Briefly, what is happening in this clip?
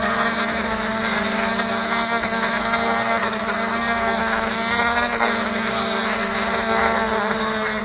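Multirotor drone's motors and propellers whining steadily, heard close up from on board, as it hovers and slowly descends.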